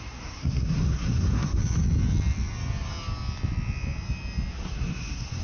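Gusting wind buffeting the microphone, starting suddenly about half a second in, over the faint, drifting whine of a HobbyZone Super Cub RC plane's electric motor and propeller flying overhead.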